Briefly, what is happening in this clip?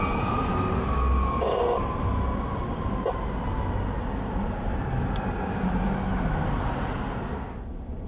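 Emergency vehicle siren wailing over traffic noise.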